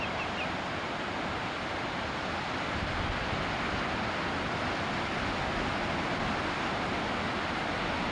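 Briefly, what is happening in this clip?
Ocean surf.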